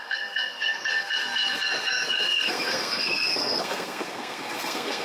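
A GO Transit bilevel commuter train runs past close by, cab car first. Its wheels give a high, steady squeal over a regular clickety-clack of wheels crossing rail joints. The squeal dies away near the end while the rumble of the passing coaches carries on.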